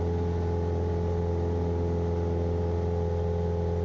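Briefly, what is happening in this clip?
Cessna Skyhawk's piston engine and propeller running steadily during the climb after takeoff, heard inside the cockpit.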